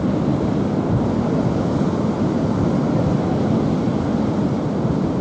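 A steady, even rushing noise of wind or surf, with no separate events standing out.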